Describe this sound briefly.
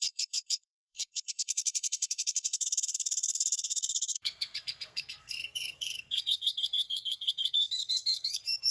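Spliced songbird tutor recording.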